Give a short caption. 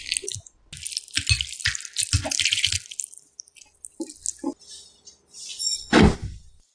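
Water running and dripping into a bowl in stretches as raw oxtail is soaked to draw out the blood, with light clinks and knocks of the pieces and the bowl.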